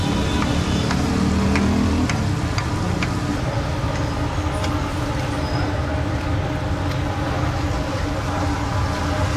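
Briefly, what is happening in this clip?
Steady roadside traffic noise from passing vehicles, mixed with hot oil sizzling and crackling as egg malpura batter fries in a large karahi.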